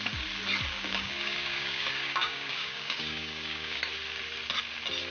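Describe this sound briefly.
Sliced ginger, onion and tomato sautéing in hot oil in a wok: a steady sizzle, with a spatula stirring and scraping against the pan and a few sharper knocks of it on the metal late on.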